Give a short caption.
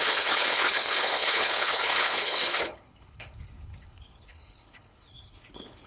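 Hand winch on a Wood-Mizer LT15GO sawmill free-spooling, its drum and gears spinning as the cable is pulled off.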